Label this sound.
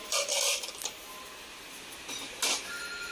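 clatter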